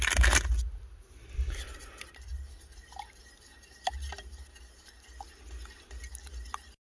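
Water dripping: a few separate small drops plinking into liquid over a low rumble, after a brief loud noise in the first second. The sound cuts off abruptly near the end.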